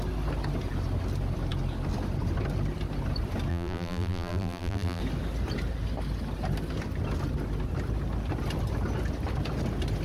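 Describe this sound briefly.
Maruti Suzuki Gypsy engine running steadily as the vehicle drives, with scattered knocks and rattles.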